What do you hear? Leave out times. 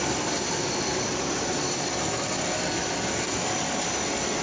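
Blower of a PE film blowing machine running: a loud, steady rush of air with a constant whine and hum.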